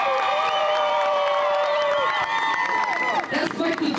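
A large crowd of spectators cheering and screaming, many held high-pitched yells overlapping, dying away about three and a half seconds in.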